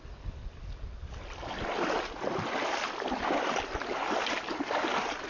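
Water splashing and sloshing around someone wading in a shallow mountain creek. It starts about one and a half seconds in and stops just before the end, with a low wind rumble on the microphone at first.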